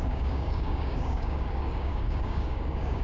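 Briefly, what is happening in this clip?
Steady low rumble of a houseboat under way on open water, with wind buffeting the microphone on the open deck.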